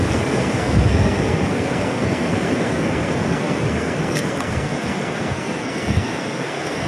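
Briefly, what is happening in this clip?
Steady wash of surf breaking on the reef edge.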